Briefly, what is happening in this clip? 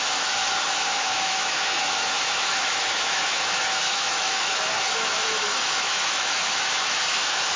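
Two cordless impact drivers, a Stanley Fatmax SBI810 and a Craftsman, running together under load as they work large bits into a thick wooden beam. The result is a loud, steady, unbroken mechanical din with a constant whine.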